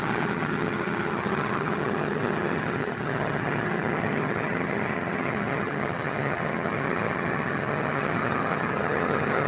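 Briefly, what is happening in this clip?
Heavy diesel dump trucks (Mitsubishi Fuso) pulling uphill under load, a steady loud engine rumble that grows louder as one passes close.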